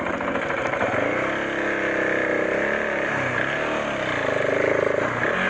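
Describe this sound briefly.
KTM 690 Enduro R's single-cylinder engine revving up and down under load while riding over rocky ground, its note rising and falling again and again.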